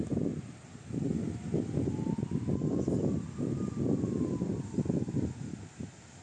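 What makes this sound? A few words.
siren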